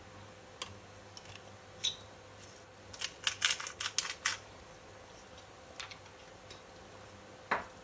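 Black pepper being added over a cream sauce: a rapid run of sharp clicks from the pepper container about three seconds in, over a steady low hum, with a single loud knock near the end.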